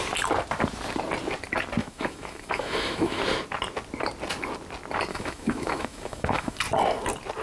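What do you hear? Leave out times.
Close-miked chewing and crunching of fried cheese snacks, with many sharp wet mouth clicks throughout.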